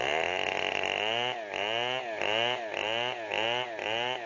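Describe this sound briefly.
STIHL 070 chainsaw, a large two-stroke, cutting lengthwise through a log to mill planks.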